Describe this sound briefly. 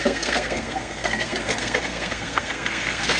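Live crawfish and muddy water shifting in a plastic bucket as it is tipped, with many small scattered clicks of shells against the plastic and water sloshing.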